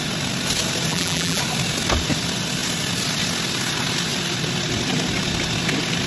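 Coolant gun spraying coolant over the cast-iron T-slot table of a CNC machining centre to wash off metal chips: a steady rushing hiss, with a sharp tap a little under two seconds in.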